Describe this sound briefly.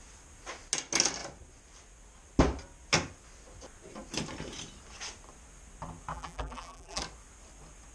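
Hand saw cutting screen-frame stock in a miter box: a long spell of steady sawing.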